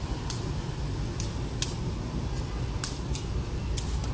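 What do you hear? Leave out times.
A shuttlecock is kicked back and forth in a đá cầu rally.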